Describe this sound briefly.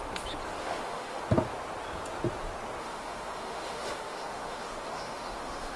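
Dull wooden knocks as a peeled log is lowered onto the tops of wooden posts.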